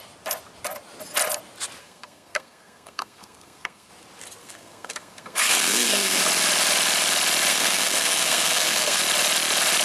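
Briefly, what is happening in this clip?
OS FS-48 Surpass four-stroke model glow engine being started.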